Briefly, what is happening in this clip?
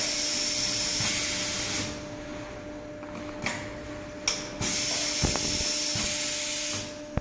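Pneumatic aerosol filling machine cycling.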